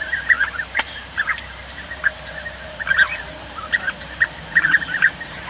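European bee-eaters calling: short rolling calls that come in quick clusters and overlap, with a high pulse repeating about three times a second behind them.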